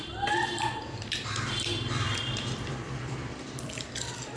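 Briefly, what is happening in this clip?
Close-up eating sounds: a mouth sucking and chewing at a mutton shank bone and mouthfuls of rice, with many short wet smacks and clicks and a few brief squeaky slurps.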